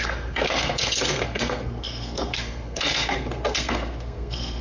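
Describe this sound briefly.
Peanuts sprinkled by hand from a small plate onto toasted bread in an enamel roasting pan: scattered light clicks and patters, irregular, with brief rustles as fingers pick from the plate.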